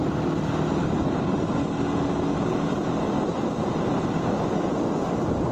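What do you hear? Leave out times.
Motorcycle engine running under way with heavy wind rush on the microphone.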